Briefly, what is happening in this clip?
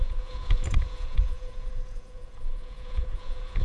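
Mountain bike descending a rough dirt trail, heard from a helmet camera: gusty wind noise on the microphone, with frequent knocks and rattles from the bike over bumps and a faint steady whine underneath.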